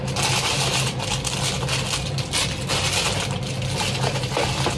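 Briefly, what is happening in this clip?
Crinkling and rustling, as of plastic or paper being handled, with a few sharp clicks over a steady low hum.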